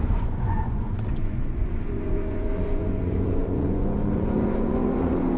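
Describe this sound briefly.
BMW E36 320i Touring's 2.0-litre straight-six engine heard from inside the cabin at track speed, over road rumble and wind.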